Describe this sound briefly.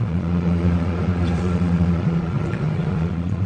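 Steady low hum of an idling vehicle engine, heard from inside the cab, with a few faint clicks from a plastic bag and bread being handled.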